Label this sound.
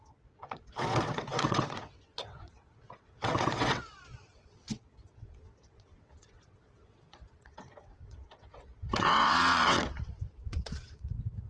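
electric starter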